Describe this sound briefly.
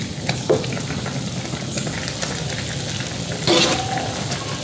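A wok of soup simmering on the stove while a metal ladle stirs it, scraping and tapping against the pan a few times.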